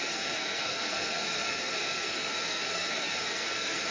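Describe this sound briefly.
F-35's Pratt & Whitney F135 turbofan idling on the ground: a steady rush of jet noise with a high, steady whine over it.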